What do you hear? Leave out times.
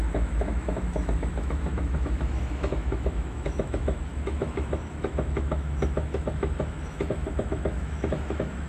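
Small fishing boat's engine running on the water, a steady low rumble with a rapid knocking beat.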